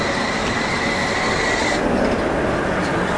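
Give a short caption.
Tatra KT4D tram running on street track over a steady rumble.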